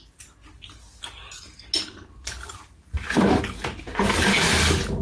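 Soft chewing and mouth clicks. About three seconds in comes a louder sound, then a long rushing sniff at the plate of currywurst and fries, lasting about a second.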